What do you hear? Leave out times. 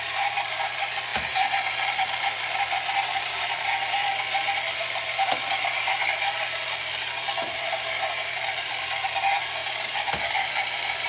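A 1968 Ideal Motorific Boaterific Outboard Avenger toy boat motor running: a steady mechanical whirring buzz, with a few light knocks.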